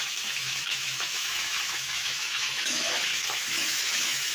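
Chopped vegetables (carrot, cauliflower, capsicum, onion) sizzling in hot oil in a metal kadai. A spatula stirs them, with a few sharp scrapes against the pan in the second half.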